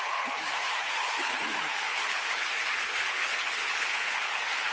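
Audience applauding steadily, with a faint voice or two in the first couple of seconds.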